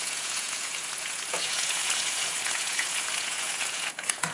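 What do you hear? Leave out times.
Small fish (smelt) shallow-frying in hot oil in a frying pan.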